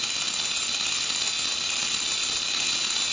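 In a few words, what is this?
mechanism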